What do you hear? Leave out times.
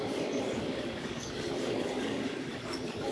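Freight train wagons rolling past close by.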